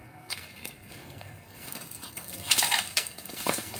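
Leaves rustling and brushing against the phone as it moves in among the plants: a short cluster of loud swishes a little under three seconds in, over a faint steady background.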